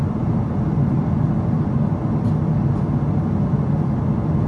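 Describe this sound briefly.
Steady low cabin noise of a Boeing 777-300ER at cruise: the hum of its GE90 engines and the rush of air past the fuselage.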